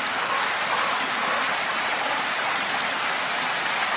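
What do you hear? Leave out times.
Steady rain falling in a forest: an even hiss with scattered louder single drops.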